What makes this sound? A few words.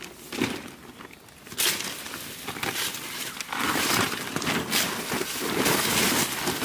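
tarp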